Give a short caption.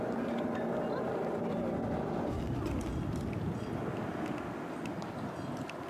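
Vehicle engines running with indistinct voices over a rough, noisy background.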